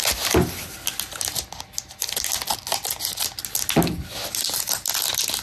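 Foil Pokémon card booster pack crinkling in the hands and being torn open, a run of sharp crackles and rips.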